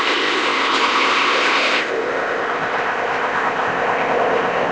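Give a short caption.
On-board audio of a NASCAR Cup stock car's V8 engine running at a steady high pitch while drafting in the pack.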